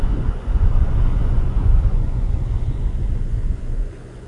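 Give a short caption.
Wind buffeting the microphone on a moving ferry's open deck.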